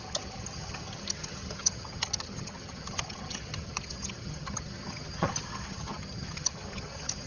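Scattered soft clicks and crackles of a monkey handling and picking at grass leaves at close range, with a few sharper clicks, over a steady high-pitched insect buzz.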